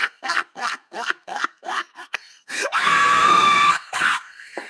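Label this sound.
laughter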